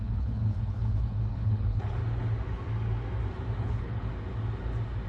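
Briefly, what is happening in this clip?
Steady low rumble of a Sunrise Express 285-series sleeper train running, heard inside a compartment, with a few light clicks.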